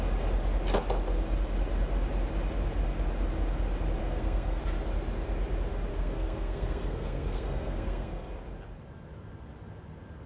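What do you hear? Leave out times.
V/Line N class diesel-electric locomotive and passenger carriages rumbling past at a station, with a steady, loud diesel engine drone.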